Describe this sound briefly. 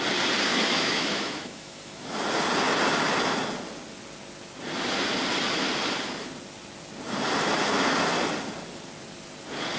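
A person's slow, deep belly breathing, audible in and out.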